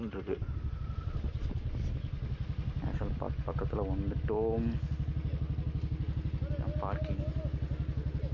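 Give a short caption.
Motorcycle engine running at low speed with a steady, regular low pulsing.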